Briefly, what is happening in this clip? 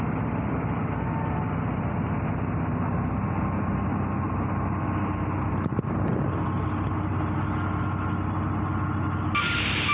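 Diesel engine of a Hyundai wheeled excavator running steadily under load while digging.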